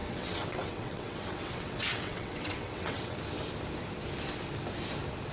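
Charcoal stick scraping across drawing paper on an easel in quick sketching strokes: a string of short hissing scratches, about one or two a second, the sharpest about one and a half seconds in.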